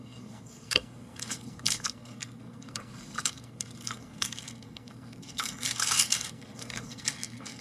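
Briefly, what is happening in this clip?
Scattered clicks and short clatters of plastic Plarail toy train cars being handled and set on the track, over a steady low hum.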